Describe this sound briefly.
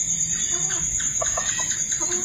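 Red junglefowl clucking in short calls.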